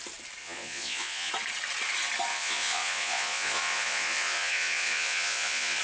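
Raw chicken pieces dropping into hot oil in a kadhai and sizzling, the sizzle swelling over the first couple of seconds and then holding steady. Clinks and scrapes of a spoon against a steel pot as the last pieces are pushed out run over it.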